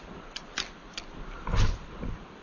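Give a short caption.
Handling noise from a spinning rod and reel: scattered sharp clicks.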